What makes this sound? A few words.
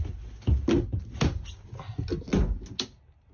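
knocks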